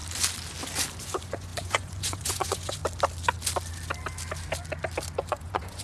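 Chickens clucking in short, irregular notes, several a second, over a low steady hum.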